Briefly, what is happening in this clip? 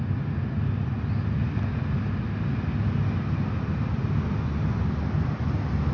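Steady low rumble of distant road traffic.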